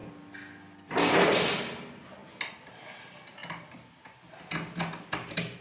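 Small knocks and clicks of door-lock hardware being handled against a wooden door as the handle plate is held in place and a screw is set in, with one louder rushing noise about a second in.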